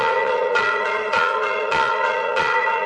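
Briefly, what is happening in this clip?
Church tower bells ringing the noon peal, heard close up inside the belfry: loud, rapid, continuous strikes over a sustained ringing of several overlapping bell tones.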